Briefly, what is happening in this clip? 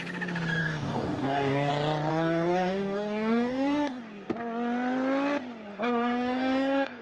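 Audi Sport Quattro rally car's turbocharged five-cylinder engine accelerating hard, revs climbing and dropping at each gear change over several passes.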